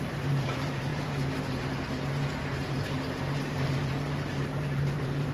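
Steady, loud mechanical drone with a continuous low hum from a foundry's large drum-shaped melting furnace running while molten bell bronze is tapped from it into a ladle.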